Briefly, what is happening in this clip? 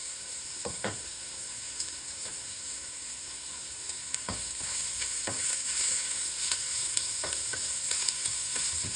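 Chopped onion, green chillies, curry leaves and garlic sizzling in oil in a non-stick frying pan, with a steady hiss.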